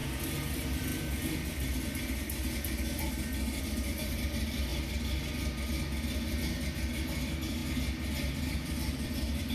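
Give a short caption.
1969 Plymouth Road Runner's V8 engine idling steadily, with a deep rumble from the exhaust.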